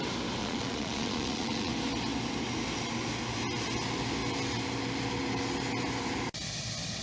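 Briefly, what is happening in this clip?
John Deere combine harvesters running under load while harvesting canola, engine and threshing machinery making a steady drone with a constant hum.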